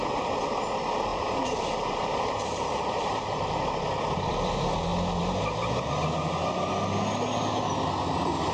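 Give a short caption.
Two heavy diesel semi trucks accelerating side by side, their engines climbing in pitch again and again as they pull up through the gears.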